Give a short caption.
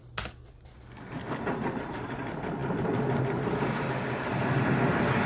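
Movie-scene audio of a blacksmith's shop.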